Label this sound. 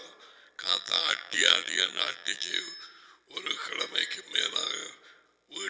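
man speaking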